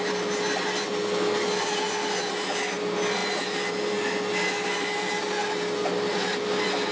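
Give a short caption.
Bandsaw running and cutting a circle out of a wooden board.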